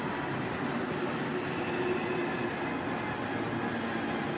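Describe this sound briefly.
Steady, loud rushing outdoor noise with faint wavering pitched sounds drifting through it.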